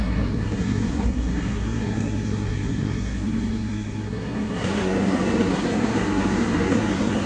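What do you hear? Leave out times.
Kubota B2601 compact tractor's three-cylinder diesel engine running steadily as the tractor is driven.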